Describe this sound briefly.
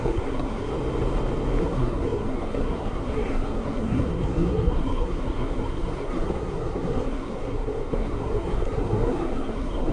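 Honda Goldwing motorcycle riding at road speed: a steady engine hum under continuous wind rush.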